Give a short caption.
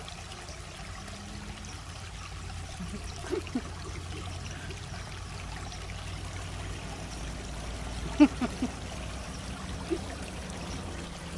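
River water running steadily over stones, with a few short sharp clicks or knocks close by.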